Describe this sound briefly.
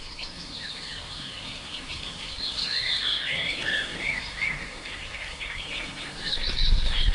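Several songbirds singing at once, with quick overlapping chirps and whistles.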